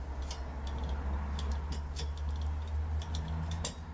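Scattered light metallic clicks and taps as hand tools and steering-rack parts are handled on a workbench, over a steady low hum.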